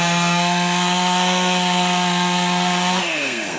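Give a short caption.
Jonsered two-stroke chainsaw running at high throttle while cutting a log. Its pitch drops several times as the chain loads up in the wood and climbs back as it frees up between cuts.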